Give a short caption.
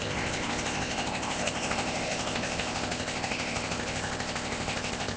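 Engine of a small wooden river boat running steadily under way, a loud, rapid, even chugging.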